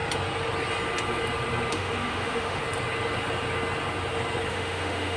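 Steady electrical hum with a constant mid-pitched tone from an electric cooktop heating oil in a stainless steel pot, over a faint hiss with a few soft ticks.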